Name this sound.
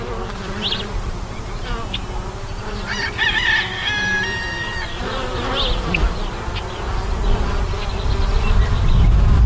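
honey bees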